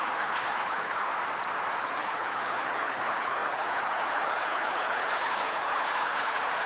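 Steady, even vehicle roar with no single event standing out: road traffic hiss mixed with a distant approaching diesel freight train.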